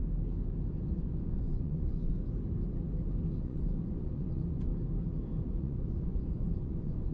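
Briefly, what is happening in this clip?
Steady low rumble of a jet airliner heard inside the cabin as it rolls along the runway just after landing: engine noise and airframe rumble, even in level throughout.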